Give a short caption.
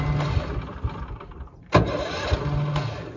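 The kart's small single-cylinder gasoline engine running up in two bursts.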